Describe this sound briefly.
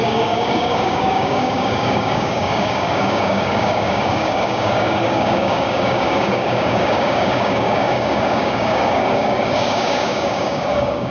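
Osaka Metro 66 series subway train pulling out of an underground station.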